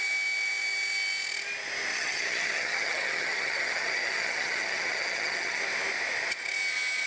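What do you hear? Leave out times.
Handheld plunge router running at full speed while routing a slot in a sheet-board jig along a guide rail: a steady high whine alternating with a rougher cutting noise.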